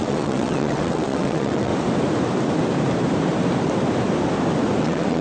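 Steady, even rushing noise of a rainforest ambience recording, with no distinct events.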